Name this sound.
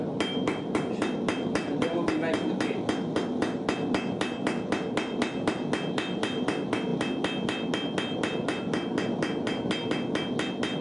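hammer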